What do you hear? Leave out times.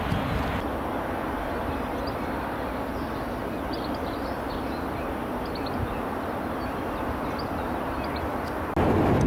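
Distant jet airliner engines running as a steady low rumble.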